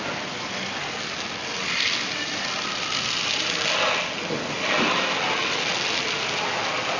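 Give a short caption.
Water jet from a garden hose spray nozzle hitting the steel lid of an electric car's removed battery pack: a steady spraying hiss that grows louder a few times as the jet moves over the casing.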